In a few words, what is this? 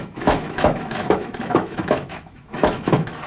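sewing machine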